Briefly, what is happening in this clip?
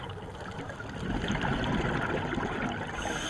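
Scuba diver breathing through a regulator underwater: about five slow breath cycles, each a short hiss as the regulator delivers air on the inhale.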